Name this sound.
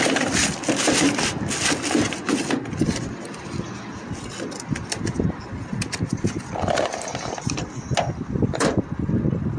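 handling noise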